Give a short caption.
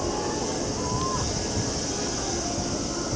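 Distant voices of spectators calling out in short, scattered shouts over a steady high outdoor hiss.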